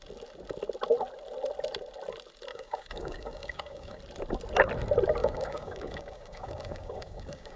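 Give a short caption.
Muffled underwater sound heard through a submerged camera housing: water churning and crackling, with scattered knocks.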